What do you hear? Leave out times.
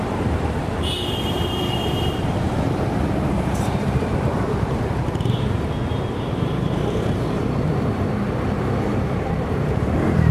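Honda Dio scooter riding through city traffic: its small single-cylinder engine running steadily under road and wind noise.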